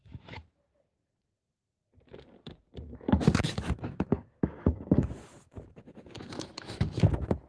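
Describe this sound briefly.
Phone microphone being handled and rubbed against hands and clothing: irregular bursts of scraping and crunching.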